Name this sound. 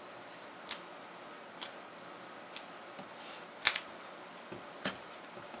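soap bars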